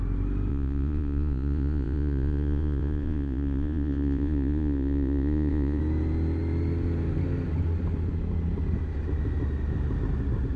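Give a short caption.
Kawasaki Z900's inline-four engine through an Akrapovic exhaust, heard from the rider's seat while riding at low speed.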